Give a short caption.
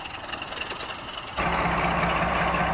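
Class 42 Warship diesel-hydraulic locomotive's twin Maybach diesel engines running as it draws slowly alongside a platform, growing louder in steps as it nears.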